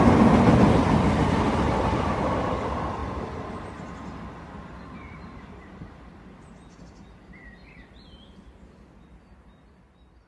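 Running noise of a moving passenger train, loud at first and fading out steadily over about ten seconds, with a few faint chirps near the end.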